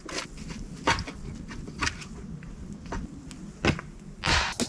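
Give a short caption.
Knife whittling a wooden spear tip: a series of short scraping cuts at an uneven pace.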